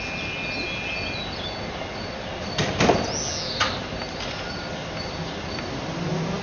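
Tatra KT8D5 articulated tram at a stop: a high steady tone that stops about a second in, two sharp knocks around the middle, then the tram's traction equipment whining and rising in pitch as it starts to pull away near the end.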